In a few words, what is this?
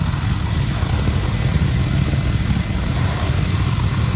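jet engine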